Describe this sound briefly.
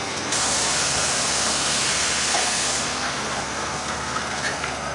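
Automated metal-tag stamping and bending machinery running.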